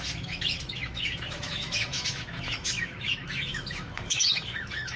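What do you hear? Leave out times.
Budgerigars chirping and chattering, with many short, sharp calls in quick succession throughout, over a steady low hum.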